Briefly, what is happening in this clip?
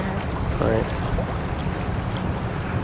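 Steady wind and water noise on open water, with wind rumbling on the microphone and a low hum from a small boat.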